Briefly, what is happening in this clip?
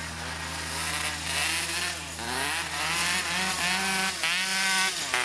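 Small two-stroke go-kart engine, a Suzuki PV bored out to 74cc, revving up and down as the kart drives.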